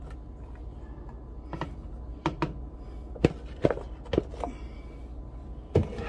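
A handful of light, irregular taps and clicks of a plastic container and a spoon knocking against a stainless steel cooking pot, with a somewhat louder knock about six seconds in as the spoon goes into the pot.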